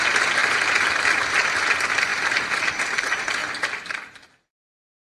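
Theatre audience applauding, a dense patter of many hands clapping that fades and then cuts off abruptly to silence about four seconds in.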